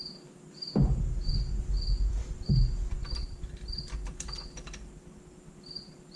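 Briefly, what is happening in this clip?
A cricket chirping.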